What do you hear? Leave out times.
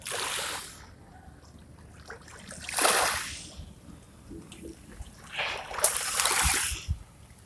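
Small Black Sea waves washing up on a pebble beach.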